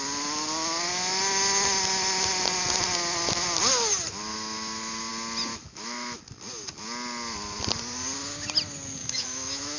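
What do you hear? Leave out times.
ATV engine running under way, its pitch rising and falling over and over as the throttle is opened and eased off, with wind rushing on the microphone and occasional sharp knocks from the bumps.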